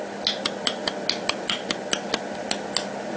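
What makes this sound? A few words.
clicks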